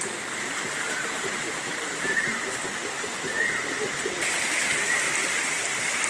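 Shallow rocky mountain stream running over stones: a steady rush of water that grows a little louder about halfway through.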